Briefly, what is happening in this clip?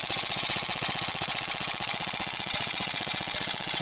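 1939 Stover DVA1 single-cylinder air-cooled engine running steadily with an even, rapid beat. It is running really good, its magneto freshly retimed and its governor sorted.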